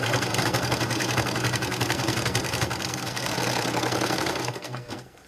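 Janome serger running at speed, stitching a seam through layers of terry-cloth towel with a fast, even stitch rhythm; it slows and stops about five seconds in.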